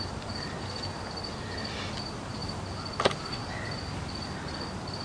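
Steady high-pitched insect chirping, about three short chirps a second, with one sharp click about three seconds in.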